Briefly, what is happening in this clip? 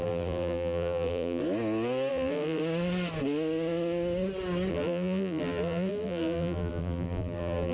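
Yamaha YZ125 two-stroke motocross engine ridden hard, its pitch climbing and dropping back again and again as the throttle is worked.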